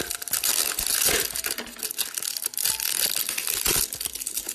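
Plastic packaging crinkling and tearing: clear plastic wrap and a black foil bag being handled and pulled open, a dense run of crackles and rustles.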